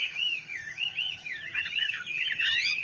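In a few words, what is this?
bird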